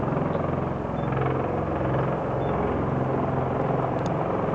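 Aircraft running steadily, with a fast, even pulsing beat over a low drone.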